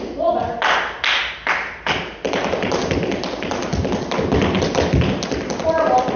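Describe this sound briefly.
Tap shoes striking a hard studio floor in fast, dense runs of taps as a tricky rhythm step is practised at speed.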